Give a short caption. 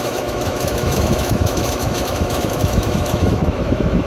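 Lincoln Idealarc 250 transformer welder running.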